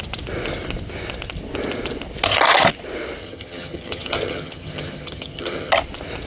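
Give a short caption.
Mountain bikes rolling over a rough dirt and gravel track, tyres crunching and the bike rattling over bumps.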